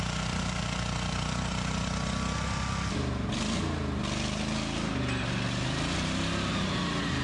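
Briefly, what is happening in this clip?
Off-road lawn tractor engine working under load.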